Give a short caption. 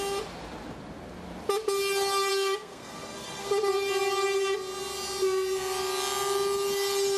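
Trucks in a passing convoy sounding their air horns over the rumble of their diesel engines.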